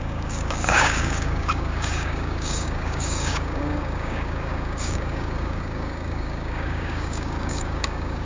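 Spinning fishing reel making several short, faint rasping bursts at irregular intervals while a hooked fish is being fought on the line.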